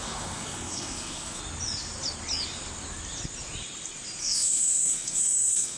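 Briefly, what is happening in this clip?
Birds chirping and calling over a steady, high insect drone, with three pairs of louder, high buzzing bursts.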